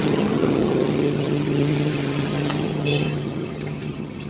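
A motor vehicle engine running, a low steady hum that shifts in pitch now and then. There is one sharp click a little past the middle.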